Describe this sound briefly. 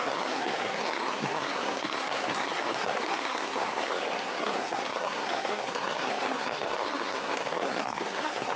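Heavy tropical rain falling steadily.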